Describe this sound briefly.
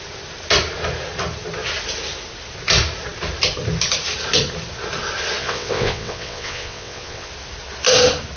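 Torque wrench tightening the brake caliper bolts on a VW T25 front hub: a few scattered metallic clicks.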